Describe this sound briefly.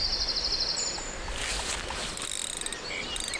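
Songbirds chirping and warbling along a river bank.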